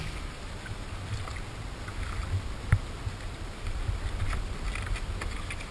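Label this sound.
kayak paddle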